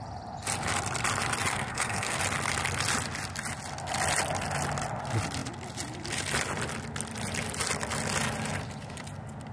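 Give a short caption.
Backyard chickens clucking while they peck at crackers on the ground.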